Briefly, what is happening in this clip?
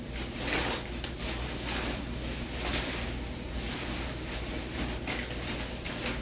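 Irregular rustling, clicks and knocks of someone moving about and handling things.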